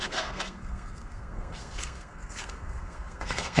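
A stirring stick scraping thick epoxy filler out of a plastic mixing cup onto a mixing board: soft, irregular scrapes and rubs.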